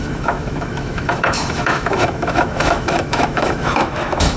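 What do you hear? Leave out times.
Irregular clicks and light knocks of a hoverboard's plastic shell and a screwdriver being handled during disassembly.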